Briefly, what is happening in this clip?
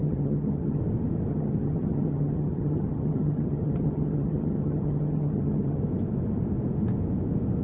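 Steady cabin noise of a jet airliner in cruise, heard inside the cabin: an even, low rush of engine and airflow with a faint steady hum.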